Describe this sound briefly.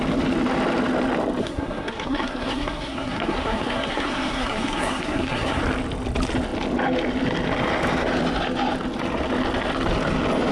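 Mountain bike rolling on a dirt singletrack: steady tyre and drivetrain noise that grows louder as the ride goes on.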